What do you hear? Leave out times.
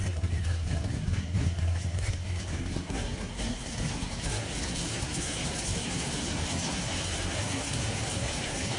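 A 1964 Pontiac GTO's 428 V8, bored 30 over, idling steadily, heard through its exhaust.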